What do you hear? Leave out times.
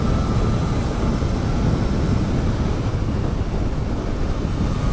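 Steady rush of wind over the microphone while riding a Triumph Trident 660 three-cylinder motorcycle at road speed, with the bike running underneath.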